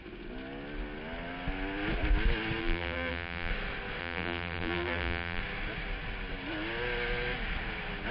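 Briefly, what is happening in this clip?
Off-road motorcycle engine riding along, its pitch rising and falling over and over with the throttle.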